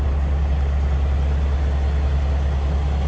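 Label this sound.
diesel truck engine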